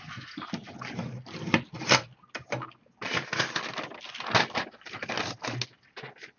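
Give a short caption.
Handling noise on hard plastic: an irregular string of clicks and knocks with rustling between them.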